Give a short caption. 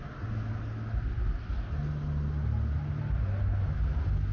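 Road traffic: cars and a van passing one after another along a busy city road, over a steady low rumble.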